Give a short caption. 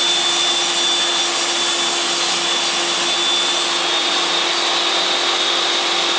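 Bench table saw running with a steady motor hum while a board of melamine-faced chipboard is fed through the blade.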